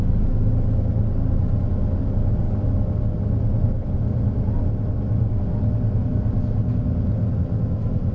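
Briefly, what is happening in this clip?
Hino Blue Ribbon City bus's P11C inline-six diesel engine heard from inside the cabin, pulling away from a stop and building speed under load.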